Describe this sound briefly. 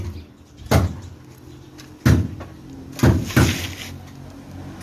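Hammer blows on sheet metal, struck in quick runs of several sharp hits with short pauses between them, like panel-beating work.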